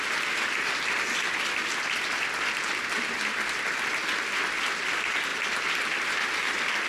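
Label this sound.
applause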